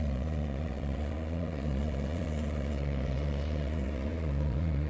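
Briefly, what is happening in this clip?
2012 JCB JS130 tracked excavator's diesel engine running steadily as it digs and moves.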